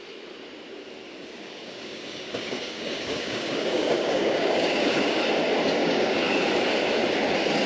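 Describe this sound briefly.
EN57AKM electric multiple unit running along the platform.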